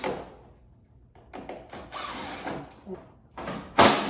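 Hard plastic scraping and sliding with faint squeaks, in two bursts: one at the start and a louder one about three and a half seconds in that begins with a sharp knock. The sound fits plastic snowmobile body panels being worked loose and moved.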